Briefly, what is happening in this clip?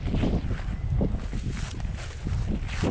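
Footsteps crunching and crackling through dry harvested crop stubble and straw, a steady run of short crisp steps over a constant low rumble.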